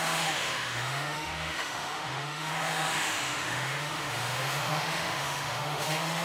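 Small two-stroke engine of a handheld power tool running, its pitch repeatedly dipping and rising again every second or so.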